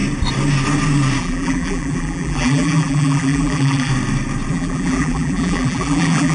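Renault Clio Sport race car's four-cylinder engine idling, heard from inside the cabin. The revs rise slightly about two and a half seconds in and again near the end.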